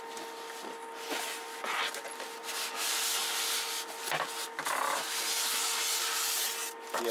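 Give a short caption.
A cardboard radio box is opened and its styrofoam packing is slid out and handled, giving rubbing, scraping and scattered knocks.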